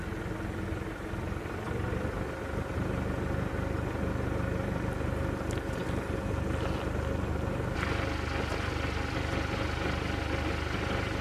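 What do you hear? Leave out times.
An engine running steadily at idle.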